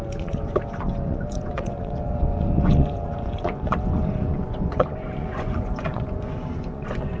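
Wind and water against a bass boat, a low rumble that swells briefly about three seconds in, over a steady high whine, with scattered small clicks and knocks.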